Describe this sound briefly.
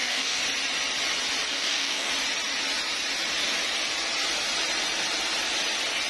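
Band sawmill's blade running through a log in one long continuous cut: a loud, steady rushing noise with a faint low hum beneath it.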